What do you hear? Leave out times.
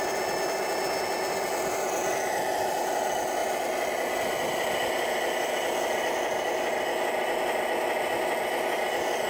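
Radio-controlled Wedico Cat 966 scale wheel loader working, a steady mechanical whir with no break.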